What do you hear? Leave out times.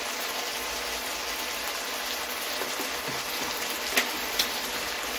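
Meat and onions sizzling steadily in a frying pan, stewing in fat and wine.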